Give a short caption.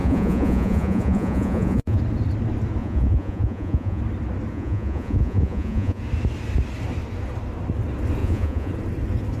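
Cabin noise of a Hino RK-chassis executive coach cruising on a highway: steady engine drone and road noise.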